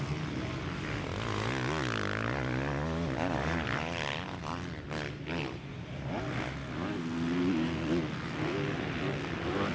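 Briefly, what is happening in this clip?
Motocross bike engines revving hard and dropping back as riders accelerate, shift and brake through the corners, so the pitch climbs and falls again and again. More than one bike is running at once.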